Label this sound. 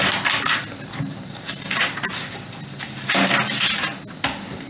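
page turning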